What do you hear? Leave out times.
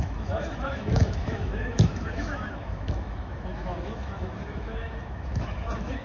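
A football being kicked on an artificial-turf pitch.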